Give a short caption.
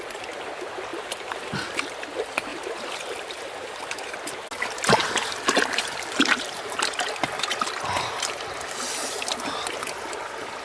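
Bare hands scooping, slapping and smoothing wet mud in shallow muddy water.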